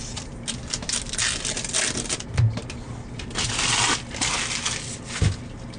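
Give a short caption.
Foil wrapper of a Bowman's Best baseball card pack crinkling and tearing as it is pulled open by hand.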